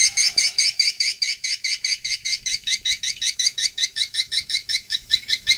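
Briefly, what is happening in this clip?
Swiftlet lure call: recorded swiftlet twittering played from a swiftlet house to draw the birds in, a fast, even train of high chirps that keeps repeating with a couple of short breaks.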